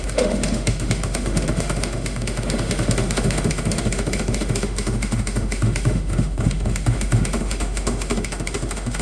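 Wire whisk clicking rapidly and continuously against a glass mixing bowl as hot milk mixture is poured into egg yolks to temper them, over a low steady hum.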